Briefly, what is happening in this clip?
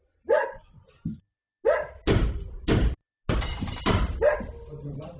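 A dog barking several times.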